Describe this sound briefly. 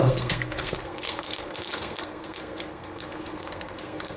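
Small cardboard box and plastic bag being handled as a camera quick-release plate is unpacked: crinkling plastic, rustles and small clicks.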